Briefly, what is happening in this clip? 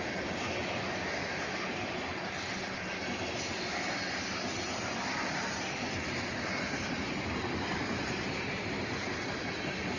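Freight train cars (tank cars and covered hoppers) rolling steadily past: the continuous rumble and clatter of steel wheels on the rails.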